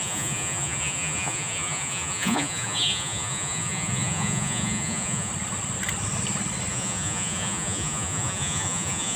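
Steady high-pitched insect drone, with a single sharp swish of a fishing rod being swung about two seconds in, followed by light splashing of water around the line.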